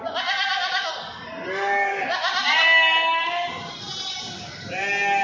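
Goats bleating: about four separate calls, the longest and loudest near the middle. There are a couple of sharp clicks at the very start.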